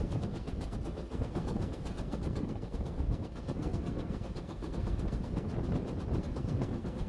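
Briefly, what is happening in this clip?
Steam tank locomotive Sir Berkeley, a Manning Wardle 0-6-0 saddle tank, running along the line, its rapid exhaust beats mixed with the rattle and clatter of the train on the track, heard from the open window of the coach behind.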